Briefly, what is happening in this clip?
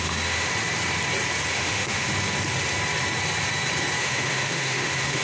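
Steady rushing background noise with faint thin tones.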